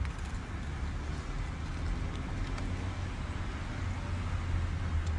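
Street traffic ambience: a steady low rumble of passing cars. The sound drops out briefly near the end.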